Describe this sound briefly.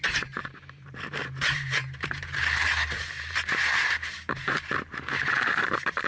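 A camcorder being lowered down a rusty well casing, scraping and knocking against the casing wall.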